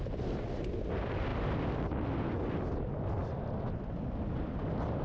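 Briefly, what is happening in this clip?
Wind rushing over a GoPro action camera's microphone as a snowboard rides fast downhill, mixed with the board scraping through chewed-up snow. The noise is loud and continuous, with a few brief lulls.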